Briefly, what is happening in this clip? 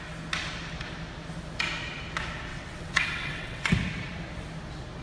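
Rattan escrima sticks striking each other in a stick-fighting drill.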